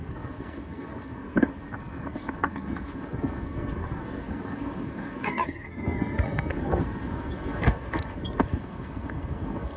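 Bicycle riding along a paved street: a steady rumble of tyres and wind with scattered short knocks and rattles from the bike. About five and a half seconds in, a bicycle bell rings once, its ring dying away over about a second.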